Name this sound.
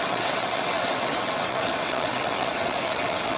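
blowtorch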